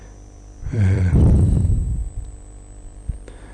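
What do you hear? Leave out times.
Steady electrical mains hum, a low buzz with its even overtones, from the recording setup.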